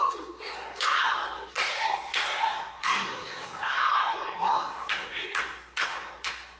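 Several sharp hand claps at uneven intervals, mixed with bursts of a raised, preaching voice.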